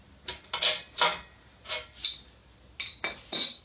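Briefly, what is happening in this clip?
Irregular metal clanks and clicks, a dozen or so, as a Pro-Cut VBG 620 on-car brake lathe is rolled over on its pivot on a steel stand and settled in place.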